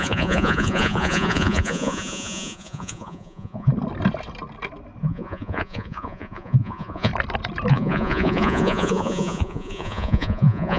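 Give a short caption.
Scuba diver breathing through a regulator underwater.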